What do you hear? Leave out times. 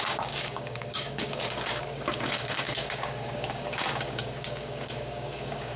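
Plastic food pouch of corned beef crinkling and rustling as it is handled and opened over an enamel pot, with scattered sharp clicks and knocks.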